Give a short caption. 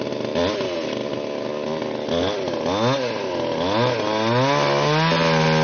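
Hydraulic pump of a remote-control hydraulic excavator model whining under load as the boom and upper body move.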